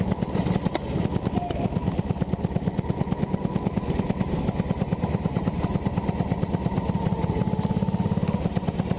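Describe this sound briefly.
Go-kart engine running close to the microphone as the kart laps the track, with a rapid, even pulsing throughout.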